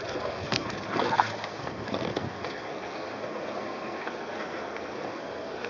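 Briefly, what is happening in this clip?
Water splashing and rushing along a sailing kayak's wooden hull as it moves through choppy water, with wind on the microphone.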